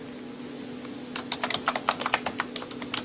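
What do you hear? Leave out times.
Typing on a computer keyboard: quick runs of key clicks in bursts, with short pauses between words, over a faint steady hum.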